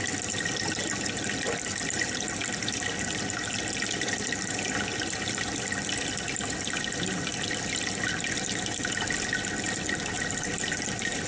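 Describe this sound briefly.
Home aquarium water bubbling and trickling steadily, the stream of air bubbles and filter flow breaking at the surface in many fine pops and splashes.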